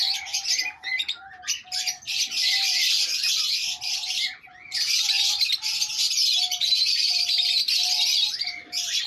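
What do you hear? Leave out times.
Rosy-faced (peach-faced) lovebirds chattering in a cage: shrill, rapid chirping in long runs broken by short pauses.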